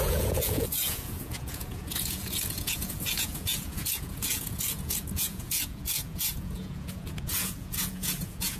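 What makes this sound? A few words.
rake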